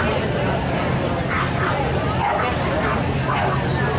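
A dog barking several times in short, sharp yips, the loudest about halfway through, over the chatter of a crowd.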